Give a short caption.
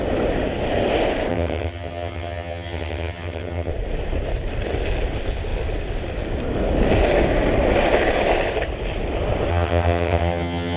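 Ski blades of a Trikke Skki scraping and hissing over cold, hard-packed snow as it carves down a ski run.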